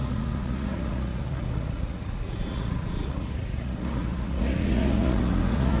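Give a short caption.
KTM RC sport bike's single-cylinder engine under way, heard from the rider's seat.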